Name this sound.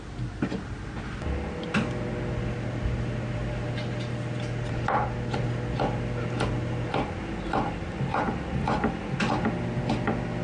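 kitchen knife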